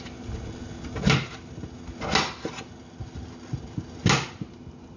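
Knife blade chopping through raw potato pieces and knocking against the metal baking sheet underneath, about five sharp knocks roughly a second apart.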